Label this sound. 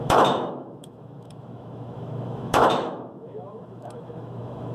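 revolver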